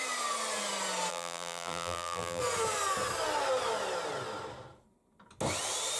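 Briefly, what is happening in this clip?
Electric mitre saw (chop saw) cutting three pieces of timber, one after another. Each run starts with a quick rising motor whine.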